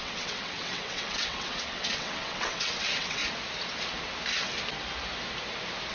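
Light handling noises, a few short knocks and scrapes, as a bare-rooted bonsai tree and a rock are moved about on a worktable. They come over a steady background hiss.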